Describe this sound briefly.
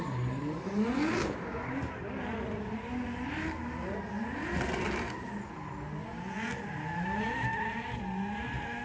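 Drift car engines revving up and down again and again, with tyres squealing and skidding.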